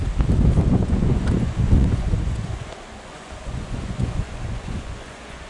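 Wind buffeting the microphone in uneven low gusts, strong at first and easing off about three seconds in.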